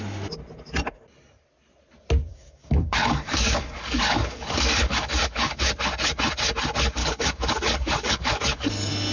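A steel hand-plane part rubbed hard back and forth by hand, a rasping stroke about four times a second. A bandsaw hums briefly at the start and starts running again near the end.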